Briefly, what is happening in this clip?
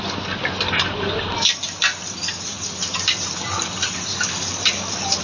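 Muddy floodwater rushing along a lane: a steady wash of water noise with frequent small splashes and crackles.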